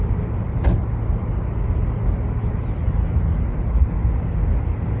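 Steady low outdoor rumble, with a faint click about a second in.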